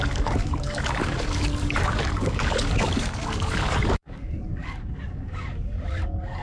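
Kayak paddle blades dipping and splashing in choppy sea water, with water slapping against the hull. About four seconds in it cuts off abruptly, and a much quieter stretch follows with faint ticks and a weak steady tone.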